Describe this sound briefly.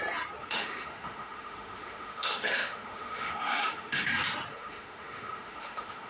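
Metal ladle scraping and knocking against a metal kadai as the hot oil tempering is scraped out onto the dal.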